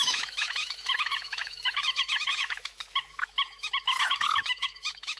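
Recorded calls of the cuốc biển, a rail, played as a trapping lure: rapid chattering notes from several birds overlapping, thinning briefly about three seconds in.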